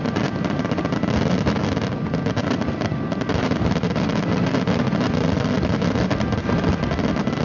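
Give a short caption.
Daytime fireworks going off in a dense, unbroken barrage of rapid bangs and crackling.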